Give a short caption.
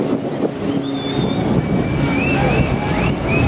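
Wind buffeting the microphone and choppy river water rushing past a small boat.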